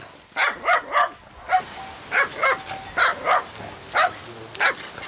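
A dog barking over and over: about ten short, sharp barks, several coming in quick pairs.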